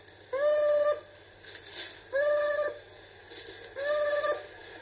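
A series of short tones, each held at one steady pitch for about half a second. They repeat at uneven gaps of one to two seconds, four times.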